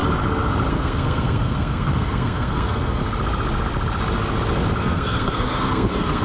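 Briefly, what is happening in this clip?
Motorcycle engine running while being ridden along a street, with a steady rush of wind on the camera.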